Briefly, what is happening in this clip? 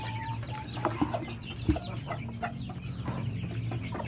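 Kampung chickens, hens and a rooster, clucking and calling in short scattered notes around a feeder, over a steady low hum.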